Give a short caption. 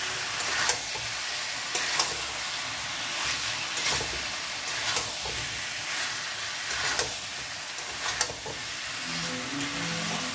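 Spiced chunks of pumpkin, potato and pointed gourd sizzling in oil in a steel wok while a spatula stirs and scrapes through them.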